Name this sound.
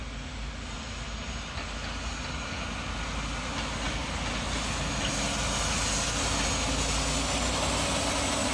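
freight train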